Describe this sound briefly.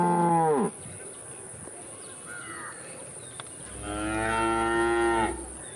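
Cattle mooing.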